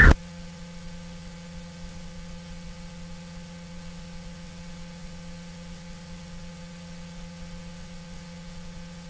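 A man's word cut off abruptly right at the start, then near silence with only a faint steady hum.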